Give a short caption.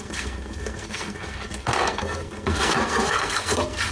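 Dishes being washed by hand at a kitchen sink: steady scrubbing and rubbing, broken by sharp clatters of plates and utensils knocking together.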